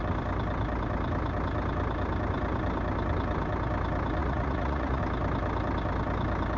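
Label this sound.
truck engine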